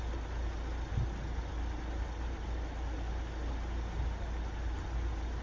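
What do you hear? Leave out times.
Street traffic: a steady low rumble with an even hiss.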